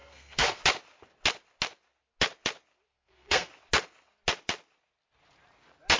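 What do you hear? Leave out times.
Pistol shots fired rapidly in a practical shooting stage.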